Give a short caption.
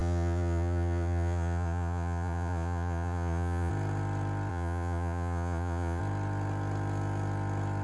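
Rancilio Silvia espresso machine's vibratory pump buzzing steadily while an espresso shot is being pulled.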